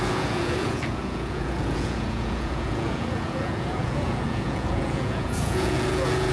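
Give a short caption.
City street traffic.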